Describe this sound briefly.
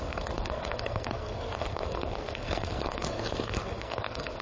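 Rain, with large drops striking a surface close to the microphone as many irregular sharp ticks over a steady hiss.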